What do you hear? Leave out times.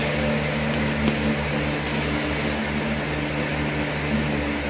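A low, steady electrical hum under a faint hiss, made of a few steady low tones.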